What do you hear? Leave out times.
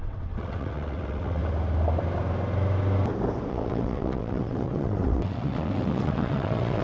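UTV engine running.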